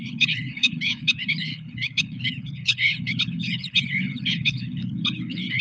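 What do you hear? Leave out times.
A dense chorus of many small birds chirping and twittering all at once, in quick overlapping calls. A steady low hum runs underneath.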